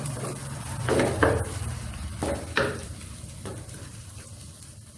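Wooden spatula stirring and scraping a thick spice paste as it sautés in oil in a stone-coated wok: a few faint strokes, growing quieter toward the end.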